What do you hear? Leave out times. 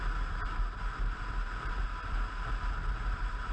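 Motorcycle cruising steadily at highway speed: a constant rush of wind buffeting the mounted camera's microphone over the drone of the engine and tyres, with no change in speed or revs.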